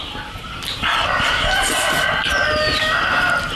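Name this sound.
rooster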